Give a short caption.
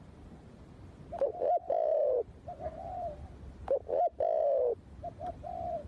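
Spotted dove cooing.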